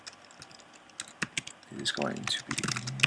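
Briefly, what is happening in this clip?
Typing on a computer keyboard: runs of quick keystrokes broken by short pauses.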